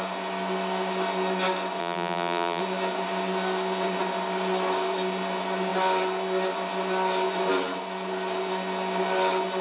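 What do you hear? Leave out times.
Router motor on a gunstock copy-carving machine running steadily at high speed, a constant whine with a hiss as its cutter carves an English walnut stock blank. The loudness rises and dips slightly as the cutter is moved through the wood.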